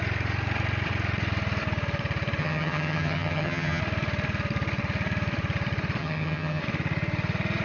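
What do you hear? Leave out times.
Motorcycle engine running steadily while the bike is ridden.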